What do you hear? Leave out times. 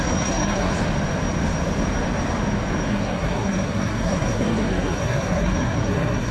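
Jetfoil's gas turbines running as the boat manoeuvres off the quay: a steady rumble with a constant high-pitched whine.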